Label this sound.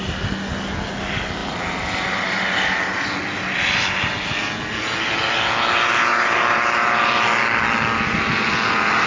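model airplane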